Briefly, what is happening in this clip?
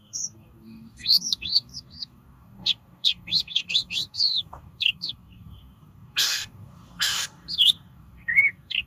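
Oriental magpie-robin (kacer) singing in the fast, erratic 'konslet' style: a varied run of sharp whistled notes, quick chattering trills and harsh rasping notes, in bursts broken by short pauses.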